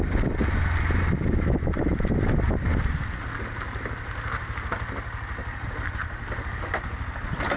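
Motorcycle engine running at low speed on a rough, rocky dirt track, loud and rough with clattering for about the first three seconds, then settling to a steady low running. Two sharp clicks come near the end.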